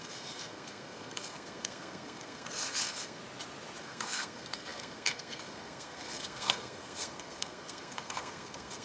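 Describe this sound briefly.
Copper tissue foil being folded and creased by hand, crinkling and crackling in short spells of crisp rustles and clicks, with quieter stretches between.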